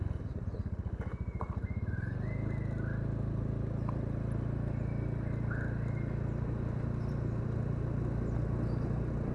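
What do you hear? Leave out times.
Honda scooter's single-cylinder engine running at low riding speed, a steady low drone that dips briefly a few times.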